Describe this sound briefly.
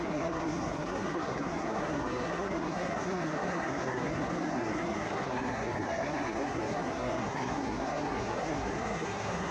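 Electric metro train moving along a station platform: a steady rumble of wheels on the track.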